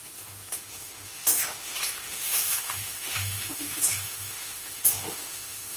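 Chopped onion, capsicum, green chillies, garlic and ginger sizzling in hot oil in a wok: a steady hiss with four sharp spits and crackles.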